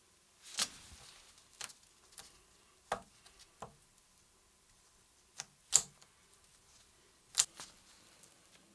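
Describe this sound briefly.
Hand sanding wood with sandpaper: a few light taps and clicks.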